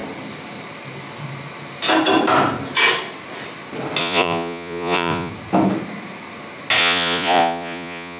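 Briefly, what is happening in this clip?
Irregular metal clanks and clicks as the circular blade of a stopped sliding table saw is changed, the steel blade and fittings knocking against the saw's arbor and housing. The saw motor is not running.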